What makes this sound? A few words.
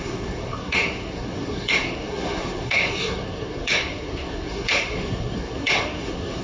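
ticking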